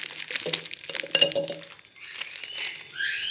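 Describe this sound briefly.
Plastic Oreo biscuit wrappers crinkling and rustling in irregular handfuls as the packets are opened and the biscuits are taken out by hand.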